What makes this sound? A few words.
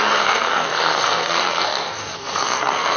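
toy car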